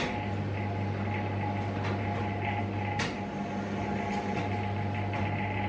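Milk vending machine humming steadily, with three sharp knocks of a glass bottle being handled in its dispenser compartment.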